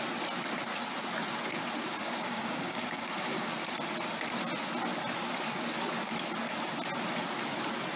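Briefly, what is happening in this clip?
Steady rain falling, with frequent sharp taps of individual drops landing close by.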